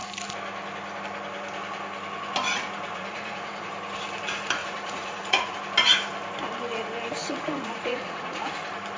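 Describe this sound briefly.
A spatula scraping and tapping quickly on a dosa griddle as egg is scrambled, with many sharp clicks.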